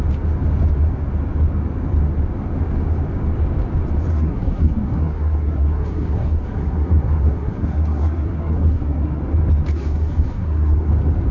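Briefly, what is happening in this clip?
Road and tyre noise inside the cabin of a Waymo Jaguar I-Pace electric car driving along a street: a steady low rumble with no engine note.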